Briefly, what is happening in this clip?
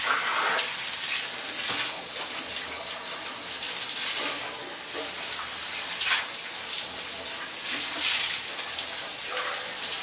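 Continuous rubbing, scraping sound, with a couple of sharp knocks.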